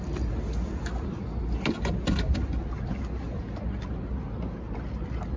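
Steady low rumble of wind and river water around a small fishing boat, with a few sharp knocks and clicks about two seconds in.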